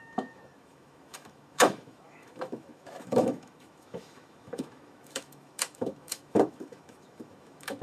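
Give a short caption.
Wooden pallet being levered apart with a long-handled pry bar: irregular sharp cracks and knocks as the slats and their nails give way.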